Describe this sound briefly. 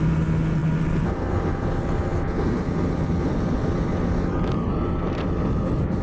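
Yamaha R15 V3's 155 cc single-cylinder engine running at high revs under full throttle, its note slowly climbing as the bike accelerates.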